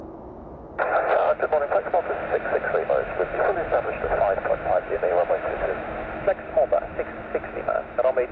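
Air traffic control radio transmission: a voice over a narrow, tinny radio channel that cuts in about a second in and carries on. It follows a steady hum with a faint low tone.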